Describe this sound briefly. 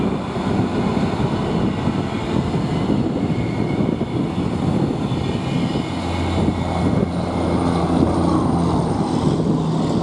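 Queensland Rail NGR electric multiple-unit train running along the platform past the microphone.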